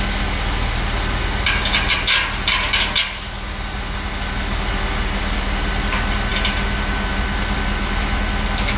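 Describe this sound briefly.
Crane engine running steadily.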